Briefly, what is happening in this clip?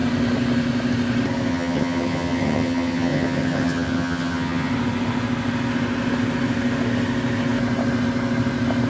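A small motor's steady hum.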